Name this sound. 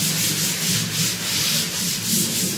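chalkboard eraser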